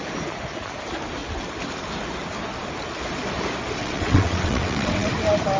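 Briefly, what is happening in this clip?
Sea washing against a rocky shoreline, a steady rush of surf.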